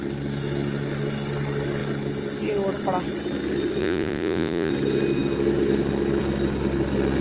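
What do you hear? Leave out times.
Helicopter at a mountain helipad: a steady engine whine with rotor noise.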